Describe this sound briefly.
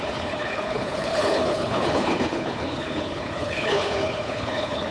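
Double-stack intermodal freight train passing close at speed: steady rush of steel wheels on rail with a steady ringing tone and occasional sharp clacks as the well cars go by.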